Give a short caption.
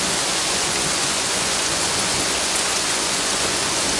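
Steady rain falling on broad plant leaves, an even hiss of drops.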